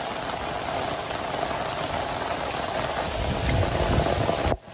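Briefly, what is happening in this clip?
Heavy downpour falling steadily on roofs, trees and wet ground.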